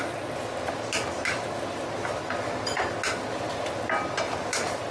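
Wooden spatula stirring pork belly slices in sauce in a nonstick wok, with irregular light knocks against the pan over a faint steady simmer.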